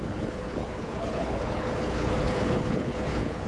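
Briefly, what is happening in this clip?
Wind buffeting the microphone over the steady low drone of moored purse-seine fishing boats' machinery, with a constant whine running through it.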